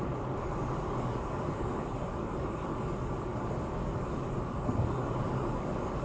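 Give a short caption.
Steady tyre and wind noise of a car cruising at about 70 mph on a highway, heard from inside the cabin.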